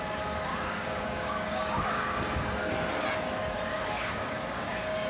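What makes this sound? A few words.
amusement ride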